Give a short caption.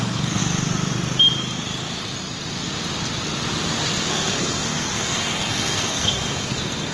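Busy street traffic, mostly motorcycles and scooters running past.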